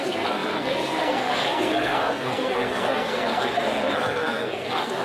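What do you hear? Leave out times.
Many people talking at once in a large hall, a steady babble of overlapping voices with no single voice standing out.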